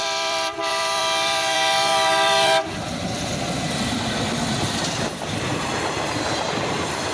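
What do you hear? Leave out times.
ALCO diesel locomotive's horn sounding one long multi-tone blast as it approaches, growing louder with two brief dips.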